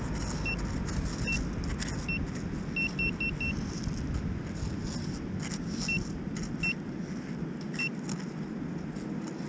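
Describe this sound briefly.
Handheld metal-detector pinpointer beeping in short high beeps, singly and in quick runs of two to four, as it is probed into a hole in sandy beach gravel.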